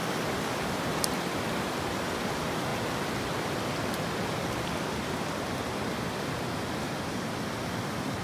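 Steady rushing of a river, an even noise with no breaks, and a single faint click about a second in.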